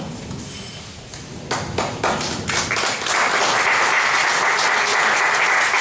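Audience applauding at the end of a piano piece. The piano's last notes die away at the start, a few scattered claps come in about two seconds later, and the applause fills in from about two and a half seconds in.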